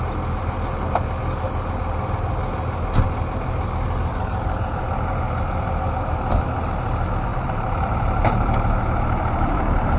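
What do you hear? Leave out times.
A Dodge pickup truck's engine idles steadily with a few short knocks.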